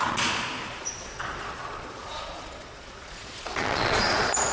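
Table tennis ball clicking off bats and the table in a reverberant sports hall: a few sharp ringing taps near the start, a quieter pause, then a louder burst of hits and noise from about three and a half seconds in as play resumes.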